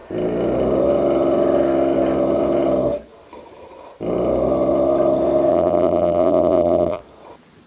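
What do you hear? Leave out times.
Large mastiff-type dog growling at its own reflection in a mirror.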